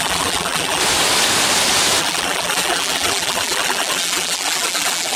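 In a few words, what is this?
stream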